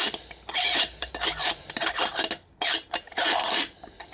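Rasping, scraping strokes as the screw-on base of a Dilaw Turtle X Carbon shisha is twisted by hand on its threads. There are about six short strokes, one every half second to second.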